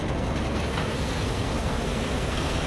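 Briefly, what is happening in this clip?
Massey Ferguson 86 combine harvester at work, its engine and threshing machinery making a steady, loud drone heard from the driver's seat.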